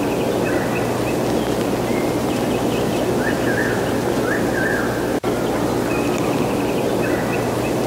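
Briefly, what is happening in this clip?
Forest ambience: small birds calling in short chirps over a steady background hiss.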